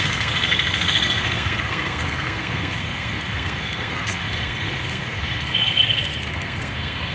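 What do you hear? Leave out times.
Steady outdoor road traffic noise.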